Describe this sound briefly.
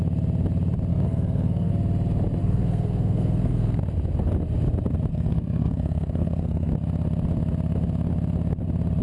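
Kawasaki Vulcan Voyager VN1700's V-twin engine running at steady cruising speed, with wind buffeting the microphone throughout.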